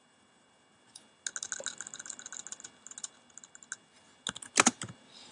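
Typing on a computer keyboard: a quick run of keystrokes starting about one and a half seconds in, then a few louder clicks near the end, the loudest about four and a half seconds in.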